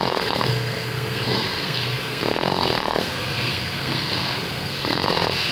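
Sleeping baby snoring, three snores about two and a half seconds apart.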